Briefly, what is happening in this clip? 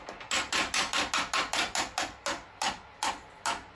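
Soft-faced mallet tapping a rocker shaft into a Yamaha XS650's aluminium cam cover.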